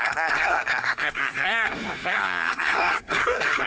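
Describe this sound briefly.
Several men laughing loudly together at a joke, long bouts of laughter from overlapping voices.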